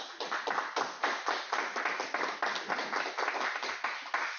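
Small congregation applauding, many hands clapping together; it starts all at once and dies away near the end.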